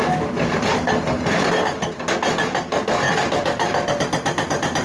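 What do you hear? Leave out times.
Hydraulic rock breaker on a Hyundai crawler excavator hammering rock, over the steady hum of the excavator's engine.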